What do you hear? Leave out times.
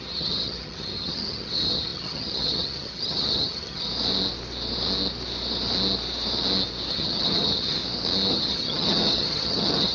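Eerie rhythmic pulsing from a film soundtrack.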